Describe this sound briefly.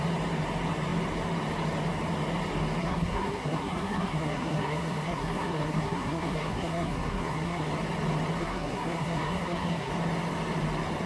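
A few sharp clicks.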